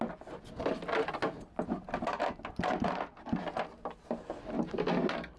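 Small loose parts (fixing screws and a little valve) rattling and clattering inside an empty plastic diesel-heater fuel tank as it is tipped and shaken, in several bouts.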